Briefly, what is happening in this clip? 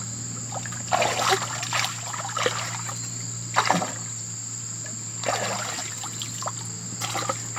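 Hands splashing and churning in shallow muddy water, groping by hand for fish.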